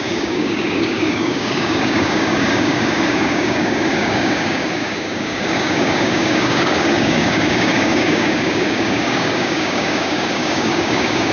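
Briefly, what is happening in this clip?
Small sea waves breaking and washing up over a sandy beach.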